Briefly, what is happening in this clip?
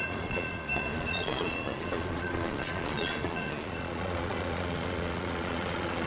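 A passenger train rolling over a steel bridge, its wheels clicking over the rail joints.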